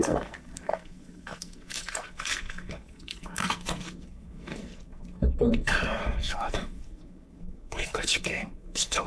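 Close-miked sips and swallows of iced cola drunk through a straw, in short separate sounds. About five and a half seconds in there is a sharp knock, the loudest sound, as the glass is set down on the table.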